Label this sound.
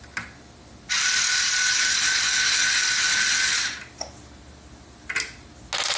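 toy drill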